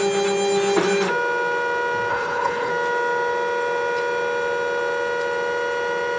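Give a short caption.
Lulzbot Mini 3D printer's stepper motors whining at steady pitches during its automatic bed-levelling routine, as the nozzle moves to touch the bed's corners.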